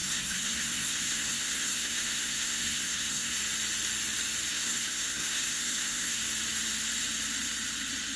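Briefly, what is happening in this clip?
Kamenstein World of Motion rocket teapot at the boil: steam hissing steadily from the stainless kettle as it drives the rocket spinning on the lid.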